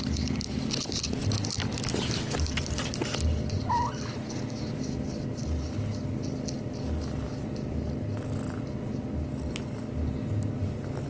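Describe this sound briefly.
Kitten purring steadily close to the microphone while being stroked.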